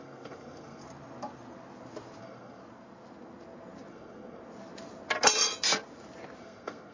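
Hand tools handled on a stack of 2x4 boards: faint scrapes and ticks, then a quick, loud cluster of metallic clinks and knocks about five and a half seconds in.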